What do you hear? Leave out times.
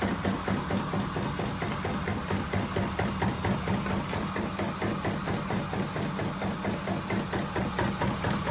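Home-built crankshaft-and-linkage 'magnet engine' (ornithopter engine) running fast.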